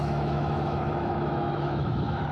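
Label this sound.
tractor engine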